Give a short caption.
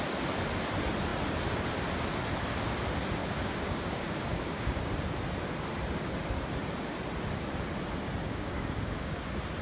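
Steady road and wind noise of a moving car: an even rush with no breaks.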